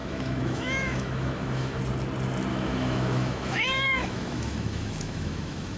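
Long-haired brown tabby cat meowing twice while being stroked: a short meow about a second in, then a longer, louder one about four seconds in, each rising and falling in pitch. A low steady hum runs underneath and fades after the second meow.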